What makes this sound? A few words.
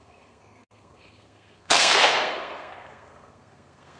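gunshot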